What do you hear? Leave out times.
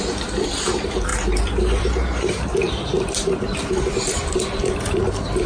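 Water trickling and dripping from a small bear-shaped toy water dispenser, in a steady, rapid run of drips.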